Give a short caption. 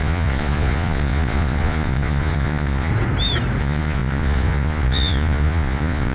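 Gulls calling.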